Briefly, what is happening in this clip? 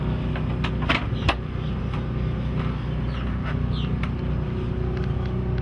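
Boat's 5 kW onboard generator running with a steady hum.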